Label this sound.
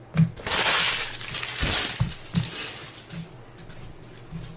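trading cards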